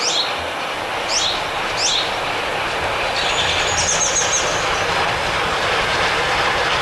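Bulleid West Country Pacific steam locomotive 34046 Braunton and its train passing at a distance, a steady rumble that slowly grows louder. Birds chirp a few times in the first half.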